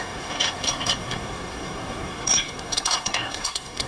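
Light metal clicks and clinks of a nut, bolt and wrench being handled on a steel cultivator frame as a nut is threaded onto a pivot bolt, with a quick run of clinks from about two and a half seconds in.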